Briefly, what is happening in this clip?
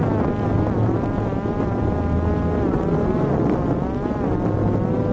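Parrot Disco fixed-wing drone's electric pusher motor and propeller whining in flight over a steady rush of wind. The whine's pitch wavers up and down as the throttle shifts.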